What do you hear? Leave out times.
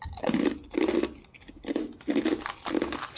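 Hard clear ice being bitten and chewed close to the microphone: a fast, dense run of sharp crunches as the ice breaks between the teeth.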